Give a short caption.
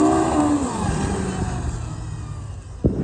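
A snowmobile approaches and passes by at speed.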